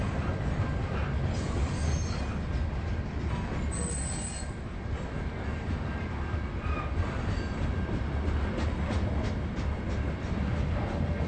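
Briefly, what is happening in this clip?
Freight train of covered hopper cars rolling steadily past: a continuous loud rumble of steel wheels on rail with clacking over the rail joints, and a few short high-pitched wheel squeals now and then.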